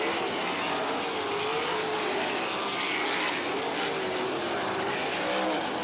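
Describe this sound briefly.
Open-wheel dirt-track race car engine running, its pitch wavering up and down as the throttle is worked.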